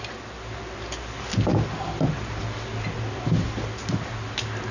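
A handful of clicks and knocks from equipment being handled, the largest pair about a second and a half to two seconds in, over a steady low electrical hum.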